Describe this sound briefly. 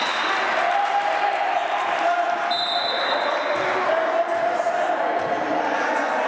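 A basketball being dribbled and bounced on a hardwood gym floor during live play, with repeated knocks amid players' and spectators' voices in the hall.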